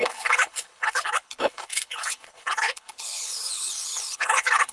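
A string of short squeaky sounds, then from about three seconds in a cordless electric screwdriver running steadily with a wavering whine.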